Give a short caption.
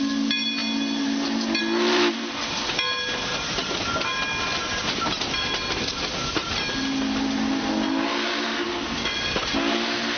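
Pere Marquette 1225, a 2-8-4 Berkshire steam locomotive, sounding its chime steam whistle in several long and short blasts as it passes close by.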